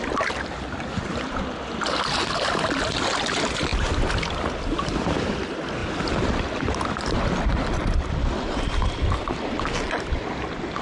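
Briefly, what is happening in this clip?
Lake water lapping and sloshing at the shoreline, with scattered clicks and rustles from handling a freshly caught fish and fishing tackle.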